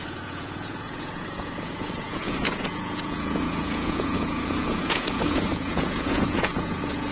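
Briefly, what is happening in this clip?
Small Honda single-cylinder motorcycle engine running while riding a rough dirt road.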